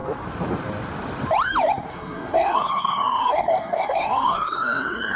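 Police car siren: after about a second and a half of road noise, one quick whoop, then a wail sweeping up and down with a few rapid yelps in the middle and a slow rise near the end.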